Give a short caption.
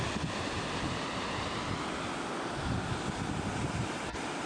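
Steady rush of Upper Cataract Falls, a waterfall pouring over rock ledges into a creek pool, with wind buffeting the microphone in irregular low gusts.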